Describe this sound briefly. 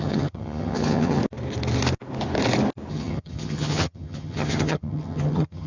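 Plastic grocery packaging rustling and crinkling as items are handled and set into a wire shopping cart, over a low steady hum.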